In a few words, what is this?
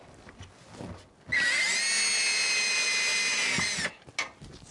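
cordless drill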